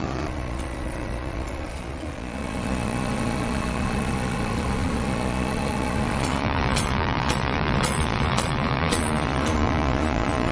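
Mobile crane truck's diesel engine running steadily, its note changing a couple of times as the crane works. From about six seconds in, a handful of sharp knocks.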